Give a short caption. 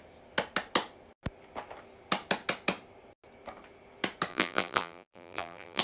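Fidget toys being handled and tapped on a paper mat: sharp clicks in quick clusters of three or four.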